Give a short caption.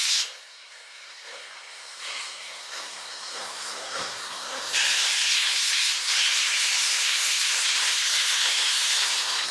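Steam hissing from the cylinder drain cocks of a C10 steam tank locomotive as it moves slowly.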